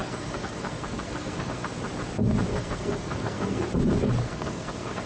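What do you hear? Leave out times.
Handling noise.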